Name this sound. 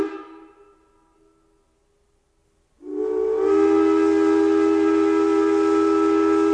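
steam whistle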